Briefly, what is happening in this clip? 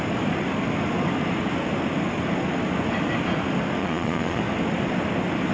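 Komatsu demolition excavator's diesel engine and hydraulics working steadily as it lifts a tangle of scrap metal, with only faint scraping from the debris.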